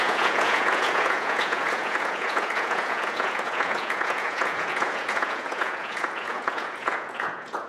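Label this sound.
applause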